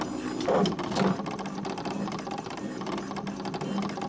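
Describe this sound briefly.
Typewriter clattering with rapid keystrokes, one quick click after another.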